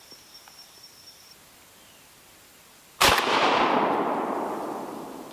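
A single shotgun shot about two and a half seconds in, its echo rolling through the woods and dying away over about three seconds.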